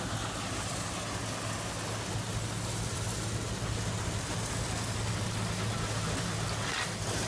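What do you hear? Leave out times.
Steam traction engines running: a steady low mechanical drone.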